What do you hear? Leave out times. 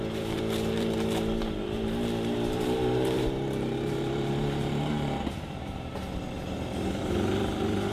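Small step-through underbone motorcycle engine running as the bike rides up and slows, its pitch shifting a few times.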